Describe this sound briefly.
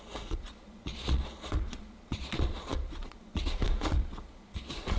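Chef's knife chopping a bar of white chocolate on a cutting board.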